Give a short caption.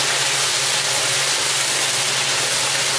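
Gold oyster mushrooms, spinach and green onions sizzling in a hot oiled wok while being stirred with a plastic spatula, over a steady low hum.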